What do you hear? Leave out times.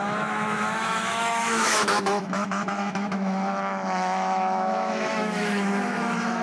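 Several dirt-track race cars running laps, their engines a loud, continuous drone whose pitch rises and falls as they go through the turns and down the straights.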